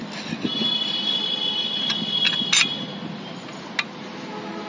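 Steel clutch plates clinking against each other and the drum as they are fitted onto a Carraro transmission clutch pack: a few sharp metallic clicks, the loudest cluster a little past the middle. A thin high steady tone holds for about two seconds in the first half, over a low steady hum.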